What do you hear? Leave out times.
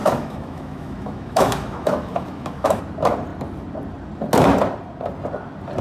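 Plastic back cover of an LG LED TV being handled and lifted off, giving a series of sharp plastic clacks and knocks.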